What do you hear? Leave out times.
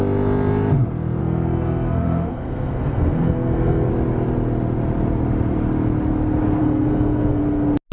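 Dodge Charger Scat Pack's 392 HEMI V8 (6.4-litre) pulling hard at highway speed, heard from inside the cabin. The engine note climbs and drops back at several gear changes.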